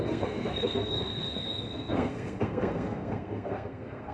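Electric commuter train running on the rails, its wheels squealing in one steady high tone that stops about two seconds in, over the rumble of the running gear and a few clacks of wheels over rail joints.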